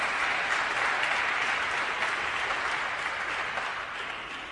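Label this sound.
applause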